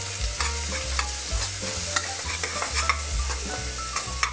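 Metal spoon stirring finely chopped onions frying in oil in a pressure cooker, the spoon scraping and clicking against the pot many times over a steady sizzle and a low rumble.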